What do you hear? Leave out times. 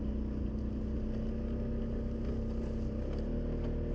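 Polaris Sportsman 570 ATV's single-cylinder engine running under load on the move.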